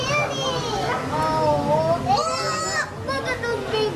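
Young children talking and calling out in high voices, with a shriller cry about two and a half seconds in.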